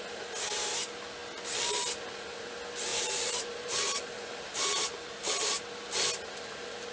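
Cordless drill pre-drilling pilot holes into old barn wood, run in about eight short trigger bursts, each a brief motor whine with the bit cutting.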